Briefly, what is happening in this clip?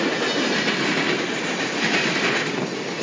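Freight train cars rolling past close by: a continuous rumble of steel wheels on rail, with a steady run of clicks as the wheels cross rail joints.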